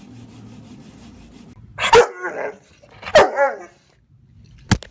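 Rottweiler barking twice, two loud barks about a second and a quarter apart. A sharp click follows near the end.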